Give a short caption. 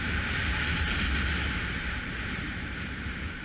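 A rider sliding down a snow slope over packed, tracked snow: a steady hiss and scrape of snow under the skis or board, with wind buffeting the microphone.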